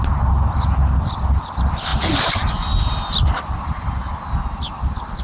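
A long casting rod swished through a cast, a single rising whoosh about two seconds in, followed by a brief thin high whine as line runs out. Wind rumbles on the microphone throughout, with scattered faint bird chirps.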